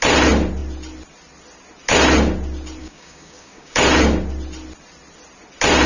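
Homemade calcium carbide bottle gun firing: the spark ignites acetylene in the plastic bottle and it goes off with a sudden bang through the PVC pipe barrel. Four bangs about two seconds apart, each ringing out and dying away over about a second.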